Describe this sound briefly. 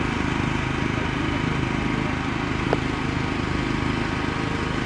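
The Wemotec 90 mm electric ducted fan of a Sebart Mini Avanti RC jet running steadily as the model flies overhead.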